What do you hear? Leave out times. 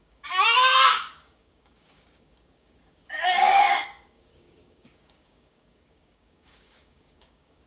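A woman's high wailing cries, each rising and falling in pitch.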